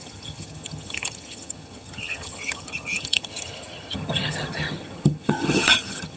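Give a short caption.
A metal slotted skimmer scraping and clinking in a pot of fish soup and against clay dishes, with scattered soft clicks.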